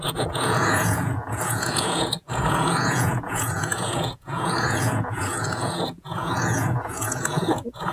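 Spyderco Shaman's Cruwear steel blade scraping freehand across a wet sharpening stone, in steady strokes broken by short pauses about once a second, grinding the edge bevel on the blade's second side.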